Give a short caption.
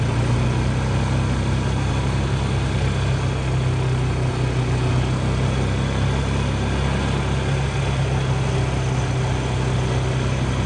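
ATV engine running steadily while riding a dirt trail, with wind and tyre noise over the engine hum. The engine note shifts in pitch a couple of times as the speed changes.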